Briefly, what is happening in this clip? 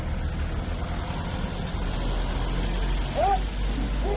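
Vehicle engine idling amid steady outdoor noise.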